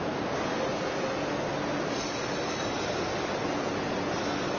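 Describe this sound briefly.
Veneer splicer machine running steadily, a constant mechanical noise with a steady hum and brief higher-pitched bursts now and then.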